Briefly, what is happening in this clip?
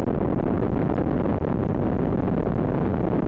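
Steady rush of airflow over the canopy and fuselage of an L-13 Blaník glider in flight, heard inside the cockpit as wind noise on the microphone; no engine is running.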